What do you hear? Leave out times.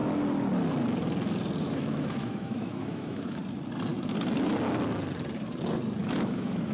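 Motorcycle engines running in street traffic, their pitch rising and falling as bikes rev and pass, with a few short sharp blips.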